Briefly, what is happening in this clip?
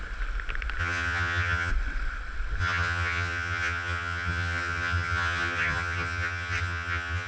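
Flood-swollen whitewater creek rushing steadily around a kayak, with scattered sharp knocks and splashes from the paddle strokes throughout.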